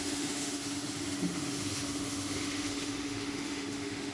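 Potato chunks and onion sizzling steadily in hot oil in a wok, over a constant low hum.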